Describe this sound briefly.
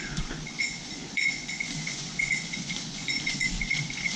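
Small metal bell on a hunting dog's collar jingling irregularly as the dog moves about.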